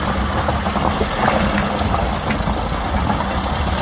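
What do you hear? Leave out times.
An SUV's engine running low as the vehicle creeps through shallow river water over a stony bed, with tyres crunching and splashing on the pebbles.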